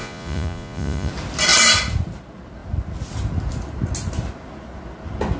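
Automatic tent's fabric rustling and swishing as it is pulled and spread out by hand, with a few short sharp swishes, the loudest about one and a half seconds in.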